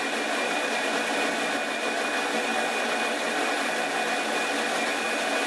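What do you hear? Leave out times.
Thermomix TM31 running at speed 7, its blade chopping lemon zest into the liquid lemon curd mixture with a loud, steady whir.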